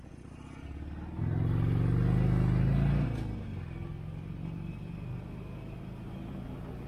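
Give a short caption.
Harley-Davidson Sportster 883's air-cooled V-twin running at low speed.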